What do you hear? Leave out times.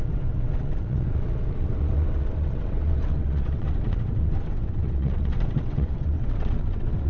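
Isuzu heavy truck's diesel engine and road noise heard from inside the cab while driving: a loud, steady low drone.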